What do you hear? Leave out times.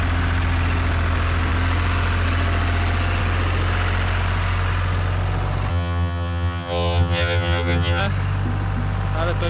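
Diesel engines of heavy construction machinery running, a wheeled excavator and a site dumper, with the engine pitch shifting a few times.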